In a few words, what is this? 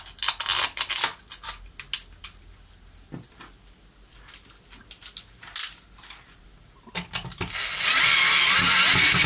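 power drill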